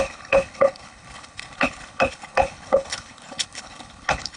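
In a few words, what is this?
frying food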